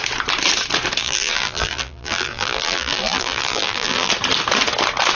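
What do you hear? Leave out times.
Silver metallic anti-static bag crinkling and rustling as it is handled and opened to take out a graphics card, with cardboard packaging moved about.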